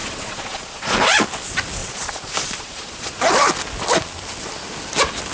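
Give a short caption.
Zipper on a fabric toiletry organizer bag being pulled shut in several short strokes with brief pauses between them.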